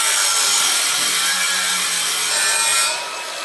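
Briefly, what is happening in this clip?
Cordless cut-off tool's abrasive wheel cutting into steel in several bursts.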